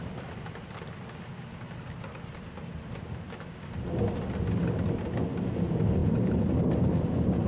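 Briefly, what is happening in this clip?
Thunderstorm: steady rain hiss with rolling thunder.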